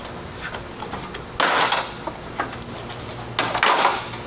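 Hard plastic clicking and knocking as the molded plastic center section of a pickup's front bumper cover is pulled free of its snap clips. The knocks come in two short clusters, the first a little over one and a half seconds in and the second near the end.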